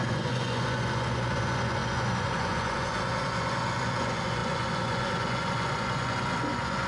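Caterpillar D6H crawler dozer's six-cylinder diesel engine running steadily as the dozer drives slowly forward.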